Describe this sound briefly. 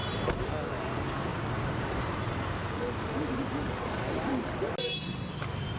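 Street traffic noise with a car engine running steadily beside the microphone.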